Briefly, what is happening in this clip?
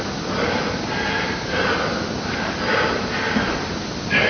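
A man breathing hard from exercise.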